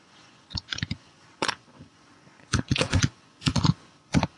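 Irregular sharp clicks and knocks close to the microphone, a few at first and then a denser, louder cluster from about two and a half seconds in: the recording device being handled to stop the recording.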